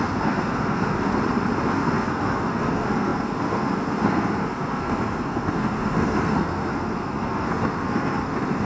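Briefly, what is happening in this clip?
Steady wind rush and running noise of a BMW R1200RT boxer-twin touring motorcycle cruising along a road, heard from the rider's helmet camera with wind on the microphone.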